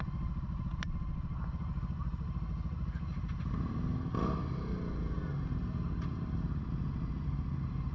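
Motorcycle engine idling steadily under the rider. About three and a half seconds in, a second motorcycle engine rises in pitch and gets louder for a moment, then settles back.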